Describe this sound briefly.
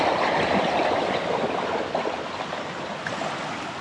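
River water rushing over shallow rapids.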